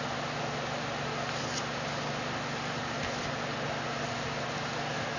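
ORCA Blitreme 3 brushless RC car motor spinning at a constant speed on a gear-driven test dyno during an RPM run. It makes a steady whir with an even hiss, and its pitch does not change.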